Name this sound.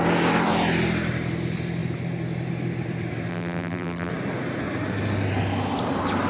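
traffic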